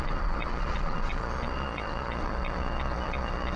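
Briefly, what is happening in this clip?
Volvo FMX truck's diesel engine running.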